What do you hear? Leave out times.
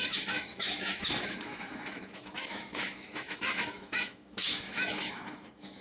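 Caged zebra finches calling, short high calls repeated irregularly and often, mixed with wing flutters and light clicks. A faint steady hum lies underneath.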